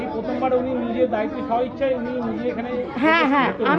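Speech only: several people talking at once, with a louder, high-pitched voice rising and falling from about three seconds in.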